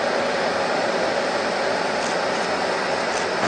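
Steady background noise, a constant hum with hiss, with a couple of faint clicks about halfway through and near the end.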